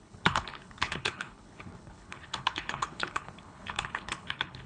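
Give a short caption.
Typing on a computer keyboard: quick runs of key clicks in bursts.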